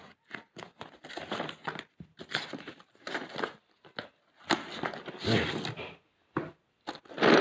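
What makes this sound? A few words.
packaging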